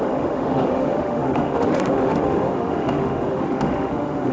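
Large forging hammer striking hot steel on its anvil: a run of sharp blows, roughly one every three-quarters of a second, with a louder clatter about two seconds in, over steady loud machine noise.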